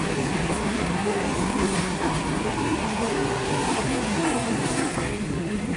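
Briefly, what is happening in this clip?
Loud, steady running noise of a passenger train heard from an open coach door, with the rush of another train's coaches passing close on the next track.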